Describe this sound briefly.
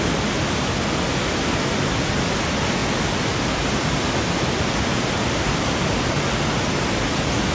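Creek water rushing steadily, an even, unbroken hiss.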